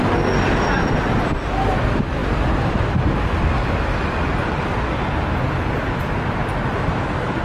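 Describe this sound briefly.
City street ambience.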